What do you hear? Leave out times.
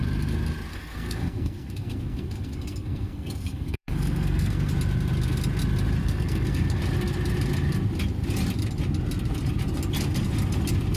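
Auto-rickshaw engine running under way, heard from inside the open cabin, with the body clattering over a rough road.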